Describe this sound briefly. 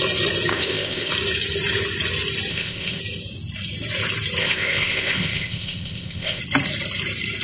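Milk pouring in a steady stream through a cheesecloth strainer into a pot, with a running, splashing sound.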